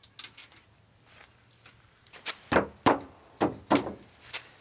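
Wooden wall boards of a kit-built cabin being knocked into place by hand: a handful of sharp wooden knocks and thuds, the loudest bunched together around the middle.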